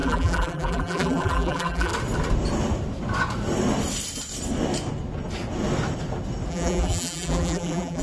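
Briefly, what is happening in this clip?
Masses of plated steel U-hooks clattering and jingling against each other in a metal basket, partly while being spun in a drum machine, with a steady machine hum underneath. The metallic rattle is continuous and dense with small clicks.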